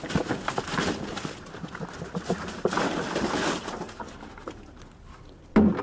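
Vegetable scraps, lettuce, celery and other kitchen waste, sliding and tumbling out of a plastic 5-gallon bucket onto a compost pile: an uneven rustling with many small clicks for about five seconds. A brief, loud thump comes near the end.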